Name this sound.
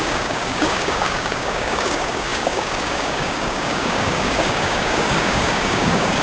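wind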